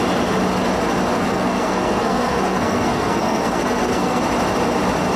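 MTR M-Train electric metro train standing at the platform with its onboard equipment running: a steady hum and whir with no change.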